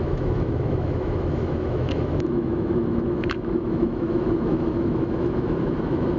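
Road and engine noise inside a moving car's cabin at highway speed: a steady rumble with a low drone, the deepest rumble easing about two and a half seconds in.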